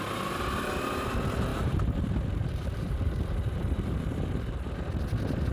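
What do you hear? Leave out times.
Moto Morini X-Cape 650 parallel-twin engine under way, its pitch rising again and again as it accelerates through the gears and dropping at each shift, over heavy wind rumble on the microphone.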